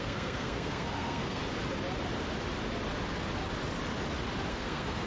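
Swollen, muddy waterfall and stream in flood after hours of heavy rain, the water rushing in a loud, steady, unbroken noise.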